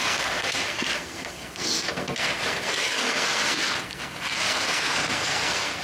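A model building on its base being slid and turned by hand across a workbench: a rough scraping in several pushes of about a second each, with a few small clicks.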